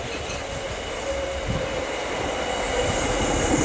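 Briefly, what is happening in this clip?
Two coupled DB Class 628 diesel multiple units pulling into the station close past the platform.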